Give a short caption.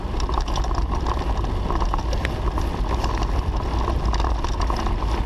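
Mountain bike rolling over a gravel road: tyres on loose gravel and the bike rattling, with steady wind rumble on the handlebar-mounted camera's microphone.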